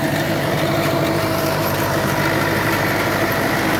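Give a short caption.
HMT 5911 tractor's diesel engine running steadily under load, driving a rotary super seeder through paddy stubble.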